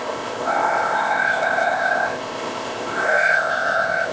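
Cats yowling at each other in a standoff, a cat and a bobcat facing off. The yowls are long, drawn-out wails that waver in pitch, two of them a second apart, after the tail of an earlier one.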